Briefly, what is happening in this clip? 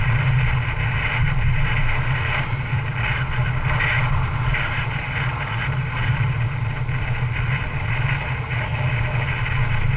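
Steady driving noise from a 2012 Mercedes-Benz C250 Coupe on the move.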